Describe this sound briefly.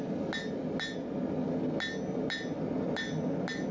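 Blacksmith's hammer striking hot 1/2-inch square steel bar at the edge of an anvil, drawing out a point.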